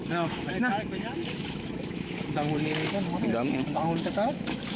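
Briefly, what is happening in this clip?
People talking in short, broken exchanges over a steady background of wind and water noise.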